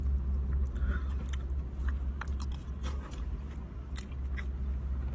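Close-up chewing and biting on a mouthful of steak teriyaki and rice, with scattered small clicks, over a steady low hum.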